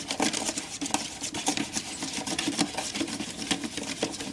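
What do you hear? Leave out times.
Small plastic spoon stirring quickly in a plastic tray well, a rapid run of clicking and scraping strokes.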